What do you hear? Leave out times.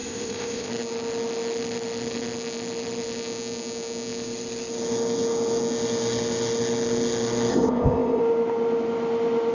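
AC TIG welding arc on an aluminum bike frame: a steady high buzz over a wide hiss.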